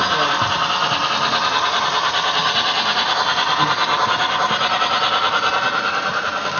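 Model steam locomotive running along the layout track with a steady mechanical sound and an even rapid beat, about six a second.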